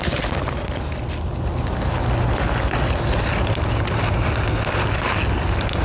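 Young canola (rapeseed) stems snapped off by hand, a crisp snap again and again, with a brief rustle at the start and a steady low rumble underneath.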